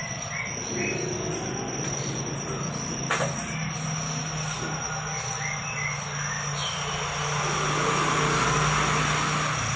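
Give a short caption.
Crickets chirping in a steady, unbroken high trill.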